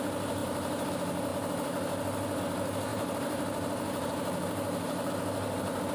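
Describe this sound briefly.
Belt-driven two-stage reciprocating air compressor running steadily under its electric motor, the V-twin pump working at an even, unchanging pace.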